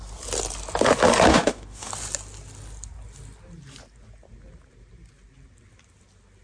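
A hand breaking apart damp moulded coloured play sand: a loud burst of crunching and crumbling about half a second in, then softer, scattered crumbles that die away.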